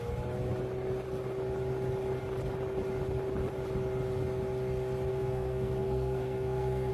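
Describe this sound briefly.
Motorboat engine running steadily while under way.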